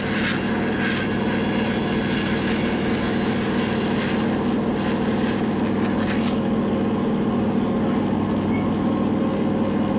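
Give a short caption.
Electric chainsaw cutting a wooden beam.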